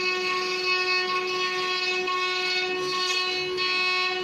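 Mini CNC router's spindle motor running at constant speed, a steady high-pitched whine that holds one pitch.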